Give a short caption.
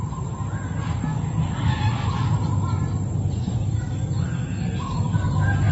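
Several birds calling.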